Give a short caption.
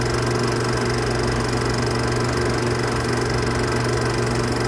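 Film projector running: a steady mechanical hum and whir that neither rises nor falls.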